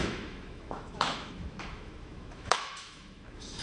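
A DeMarini CL22 slowpitch softball bat hits a pitched softball about 2.5 s in with a sharp crack and a brief ring. Lighter knocks and thuds come before and after it.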